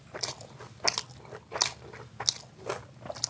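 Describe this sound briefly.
A man chewing saucy Manchurian pieces and fried rice close to the microphone: a steady stream of sharp, wet mouth clicks and smacks.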